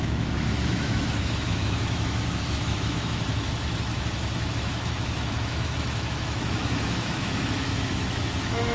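Car engines idling and running at low revs as cars creep slowly past, a steady low rumble.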